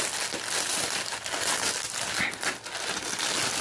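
Thin clear plastic garment polybag crinkling and rustling continuously as it is opened and the cotton sweatshirt is pulled out of it.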